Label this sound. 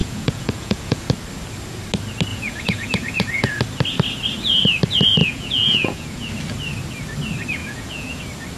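knocking, birds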